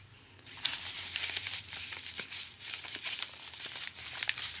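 Padded kraft bubble mailer crinkling and rustling as hands open it and rummage inside, with many small sharp crackles, starting about a second in. A single light tap right at the start.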